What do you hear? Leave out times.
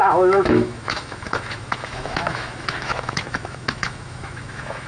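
Wet mud slapped and patted by hand onto a mud-packed bundle.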